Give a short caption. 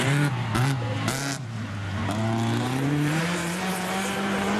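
Autocross race car engines on a dirt track, two cars at once, revving hard: the engine pitch climbs and drops again and again as they accelerate and lift through the corners.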